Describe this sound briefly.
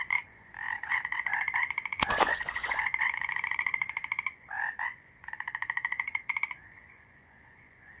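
Frogs calling: a series of rapid pulsed trills, several calls in bursts, over a steady faint high drone of chorus.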